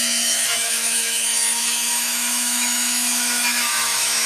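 Small Dremel power saw running with a steady whine as its blade cuts through the wall of a plastic 5-gallon bucket, sawing off the bottom.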